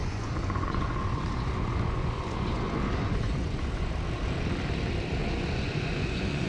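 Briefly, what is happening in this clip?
Loud, steady wind rush buffeting the camera microphone on a moving road bike.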